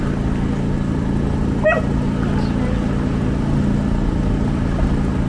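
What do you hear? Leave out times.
Small portable gasoline generator running at a steady, even hum.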